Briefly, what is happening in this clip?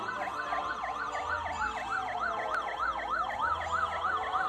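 Vehicle sirens, two at once.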